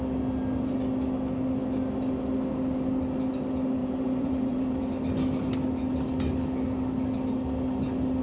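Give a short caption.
Irisbus Citelis 18 articulated bus with its Iveco Cursor 8 natural-gas engine running, a steady droning tone with a few light clicks and rattles.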